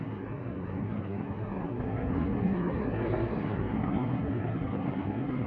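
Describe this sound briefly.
Street traffic at a city intersection. A city bus passes close by.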